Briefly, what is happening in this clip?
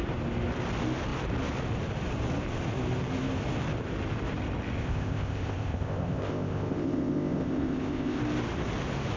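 Dirt bike engine running hard, its pitch repeatedly climbing and dropping as the throttle is worked and the gears change.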